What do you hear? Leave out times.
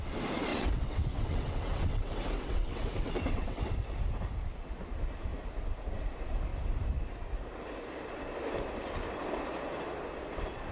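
ED76 electric locomotive and its long string of container flat wagons passing through a station, wheels clattering over the rail joints.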